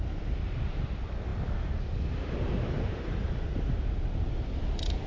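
Wind buffeting the microphone over the wash of surf, loud and steady. Near the end, a few short high rattles from the baitcaster reel's mechanism.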